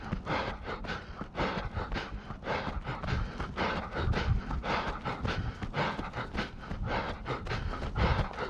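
Running footfalls, about three steps a second, with hard panting breath during a fast canicross race run alongside a dog.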